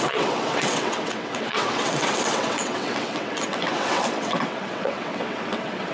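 Water rushing along a sailboat's hull under way, with wind, broken by a sharp knock just after the start and a few fainter clacks of deck gear and rigging.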